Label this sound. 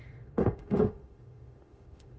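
blender jug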